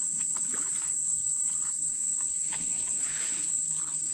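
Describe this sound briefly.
Steady high-pitched insect drone, unbroken.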